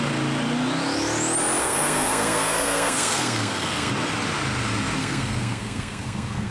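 Twin-turbo 427 cubic inch small-block Ford V8 revving on a hub dyno. Its pitch climbs about half a second in, holds with a high whine for about a second and a half, then drops back around three seconds in and runs on at lower revs. The engine is being tested for a number 8 cylinder that isn't firing properly.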